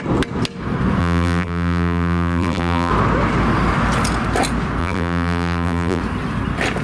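Sharp metal clicks and scrapes from a small pry tool working against the rusted hub of a stuck 2002 Ford Focus rear brake drum and bearing assembly, about eight of them at uneven intervals, over a steady background rumble.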